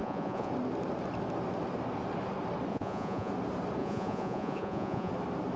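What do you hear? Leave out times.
JR 211 series electric train running at a steady speed, heard from inside the passenger car: an even rumble of wheels on rail with a steady hum underneath.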